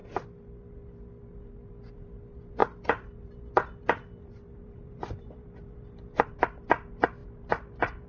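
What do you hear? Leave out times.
Kitchen knife dicing eggplant on a wooden cutting board: sharp knocks of the blade against the board in uneven runs.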